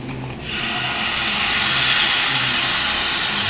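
A ladleful of palm-fruit malpua batter going into hot oil: the oil starts sizzling about half a second in and keeps frying with a steady hiss.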